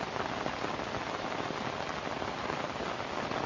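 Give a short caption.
Steady rain falling on a thatched roof of lontar palm leaves, an even hiss of many drops with no let-up or thunder.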